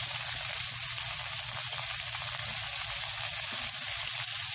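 Carrot and green bell pepper strips sizzling in hot oil in a wok, a steady crackling hiss with many small pops.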